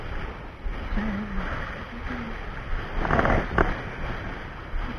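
Surf washing and churning against shoreline rocks, with wind buffeting the microphone. About three seconds in comes a brief burst of rapid clicking.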